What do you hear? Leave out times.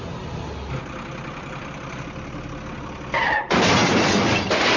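Muddy water splashing as toy dump trucks plough through puddles.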